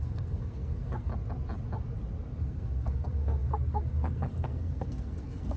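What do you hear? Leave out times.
Hens clucking.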